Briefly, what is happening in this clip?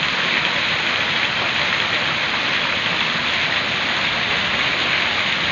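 Small waterfall, a thin stream splashing onto rocks in a pool: a steady rush of falling water.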